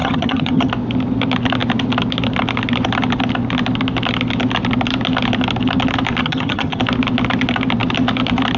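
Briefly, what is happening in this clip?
Fast continuous typing on a GMMK Pro 75% mechanical keyboard with lubed, filmed Durock L7 linear switches and PBT keycaps: a dense run of key clacks.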